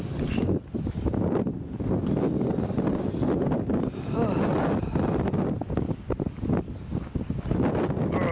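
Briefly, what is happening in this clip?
Wind buffeting a GoPro action camera's microphone in uneven gusts, a low rumbling rush that rises and falls.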